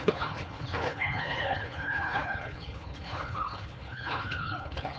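A rooster crowing about a second in, with other chickens clucking, over soft rustling as hands pack spring onions into a pig's opened belly cavity.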